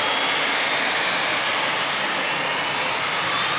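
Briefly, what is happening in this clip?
Twin-engine jet airliner's engines whining at low power as it taxis, a steady high whine over a rushing noise.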